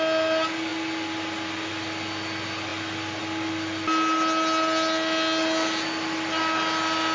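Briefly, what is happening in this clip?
Table-mounted router running at speed with a steady high whine, cutting ash boards fed along its fence; it grows louder with added higher tones several times as the bit bites into the wood.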